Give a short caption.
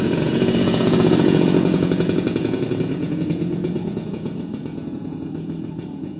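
A motorcycle passes along the street.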